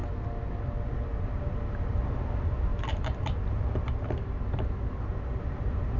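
Scattered light clicks and taps of plastic kit parts and small tools being handled on a workbench, in a few short clusters, over a steady low hum.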